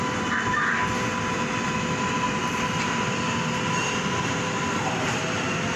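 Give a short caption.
R188 subway car of the 7 train running at speed through a tunnel, heard from inside the front of the car: a steady rumble of wheels on rail with a constant hum.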